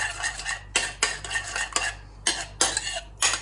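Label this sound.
spoon stirring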